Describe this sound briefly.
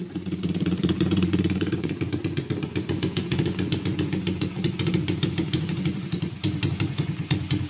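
Yamaha Jupiter Z single-cylinder four-stroke engine, bored out to 140cc, running on a test stand.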